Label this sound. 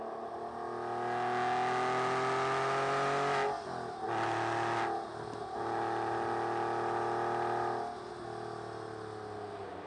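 car engine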